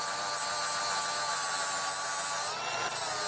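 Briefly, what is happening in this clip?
Angle grinder spinning up and grinding the edges of a plasma-cut steel weld plate to clean them up.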